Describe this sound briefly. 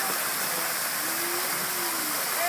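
Steady rush of a plaza fountain's falling water, with children's voices faint beneath it.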